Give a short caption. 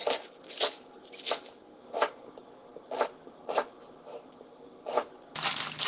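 Kitchen knife chopping napa cabbage on a cutting board.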